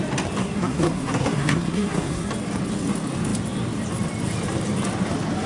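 Busy city street: a steady low hum of traffic and engines, with faint voices of passers-by.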